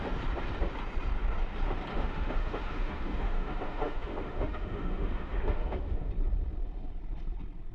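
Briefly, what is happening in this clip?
Double-headed steam train of Caledonian Railway locomotives 828 and 419 passing close by, its wheels clicking over the rail joints.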